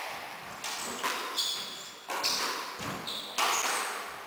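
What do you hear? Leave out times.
A squash rally.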